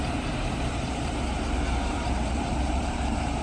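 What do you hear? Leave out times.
Steady road and engine noise of a motor vehicle on a highway, with a deep low rumble.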